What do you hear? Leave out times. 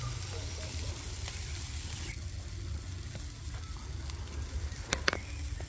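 Meat skewers sizzling over a charcoal grill, a steady hiss over a low rumble.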